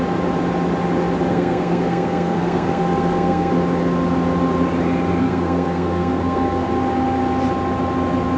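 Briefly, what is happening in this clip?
Steady mechanical hum of a powered-up Hitachi Seiki HITEC-TURN 25G CNC turning center.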